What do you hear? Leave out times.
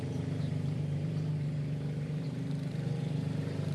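An engine running steadily at a constant speed, a loud, even low drone that keeps on without change.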